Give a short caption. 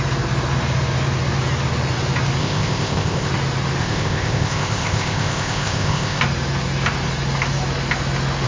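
Vertical band resaw in a sawmill running steadily with a constant low motor hum as wooden boards are fed through the blade.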